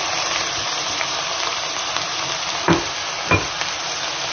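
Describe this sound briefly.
Freshly added sliced mushrooms sizzling in hot oil in a steel pan as they are stirred with a metal spatula.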